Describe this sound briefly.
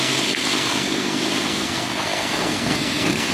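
Two-stroke chainsaw cutting up fallen tree branches.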